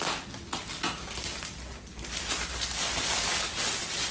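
Plastic mailer bag crinkling and rustling as it is handled and opened, with a few sharp crackles in the first second and a half, then continuous rustling from about halfway through.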